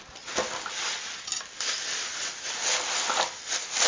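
Tissue-paper packing rustling and crinkling as hands dig through it, with a few light clicks.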